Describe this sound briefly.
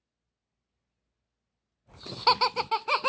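Rubber chicken squeaky toy squawking as it is squeezed. A short squeak comes first.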